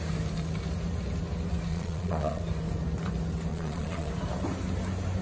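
Excavator engine running steadily with a low, even drone.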